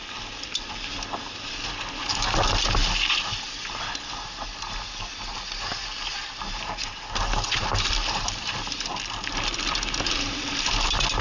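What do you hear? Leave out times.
Mountain bike riding down a dirt singletrack: a steady rush of tyres rolling on dirt, broken several times by loud clattering as the bike rattles over bumps.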